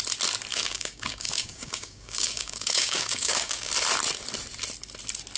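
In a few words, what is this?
foil packet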